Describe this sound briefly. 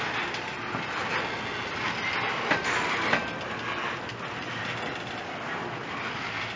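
Double-stack intermodal train's well cars rolling past on steel rails: a steady rolling noise of wheels on track.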